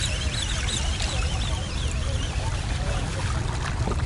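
Birds twittering over a low outdoor rumble, with light splashing from a hooked fish thrashing at the surface near the end.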